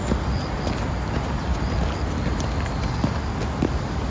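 Footsteps on a dirt forest trail: irregular soft steps over a steady outdoor background hiss, with a sharper tap just before the end.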